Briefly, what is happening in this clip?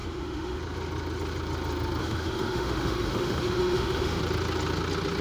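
Farm tractor engine running under load while blading wet mud, its note rising and falling as it works.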